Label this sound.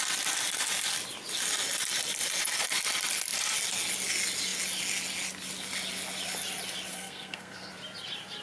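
toy spider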